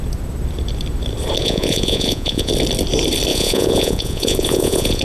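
Thin clear plastic bag of beads being handled and opened: crinkling and rustling plastic with scattered small clicks.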